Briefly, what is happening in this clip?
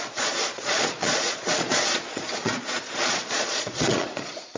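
Stiff bristle wheel brush scrubbing a soapy tyre sidewall and wheel arch in quick, uneven rubbing strokes.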